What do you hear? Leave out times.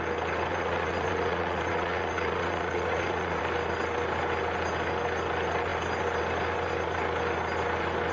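Borewell drilling rig running steadily: a loud, constant machine noise with a steady tone that does not change.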